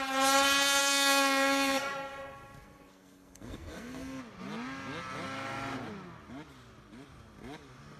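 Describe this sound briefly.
Two-stroke mountain snowmobiles revving up and easing off.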